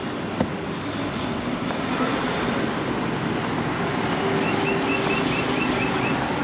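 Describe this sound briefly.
Steady din of city street traffic, engines of buses and auto-rickshaws running close by, with a few brief horn notes.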